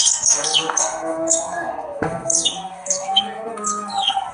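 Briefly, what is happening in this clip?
Baby otter chirping, a rapid run of short, high-pitched squeaks that each slide downward, while it feeds from a milk bottle.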